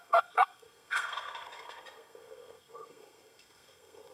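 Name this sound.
turkey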